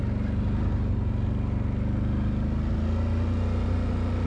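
Can-Am Renegade 850 ATV's Rotax V-twin engine running at a low, steady throttle while riding, its note rising slightly about halfway through.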